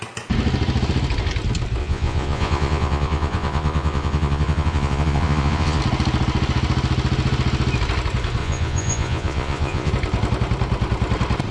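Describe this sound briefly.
Royal Enfield Classic 500's single-cylinder engine starting and idling after a few quiet handling clicks.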